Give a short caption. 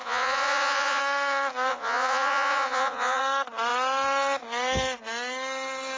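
Snowmobile engine at high revs, the throttle chopped and reopened again and again so the pitch keeps dipping and climbing back.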